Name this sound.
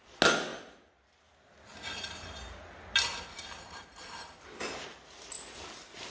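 sledgehammer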